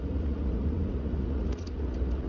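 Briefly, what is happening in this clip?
Car driving along a road, heard from inside the cabin: a steady low rumble of engine and tyres on the pavement, with a few brief clicks.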